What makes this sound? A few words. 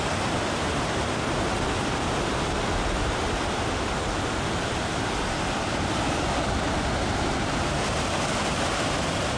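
ocean waves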